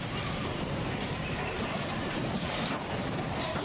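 Preserved Shinkansen train cars rattling and clanking as they are shaken by the earthquake: a dense run of short metallic clicks and knocks over a steady noisy background.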